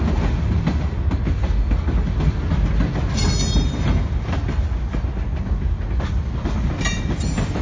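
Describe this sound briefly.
Freight cars, tank cars and covered hoppers, rolling past close by: a steady rumble of steel wheels on rail with clickety-clack over the rail joints.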